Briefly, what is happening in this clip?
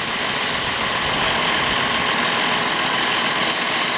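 John Deere 7420 tractor's engine running steadily under load while its high-dump wagon tips ear corn into a gravity box.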